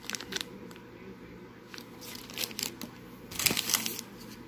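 Clear plastic bags of wax melt samples crinkling as they are handled: scattered light rustles, with a louder stretch of crinkling about three and a half seconds in.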